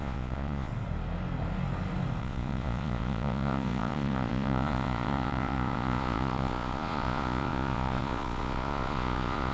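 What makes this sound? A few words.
motorcycle engine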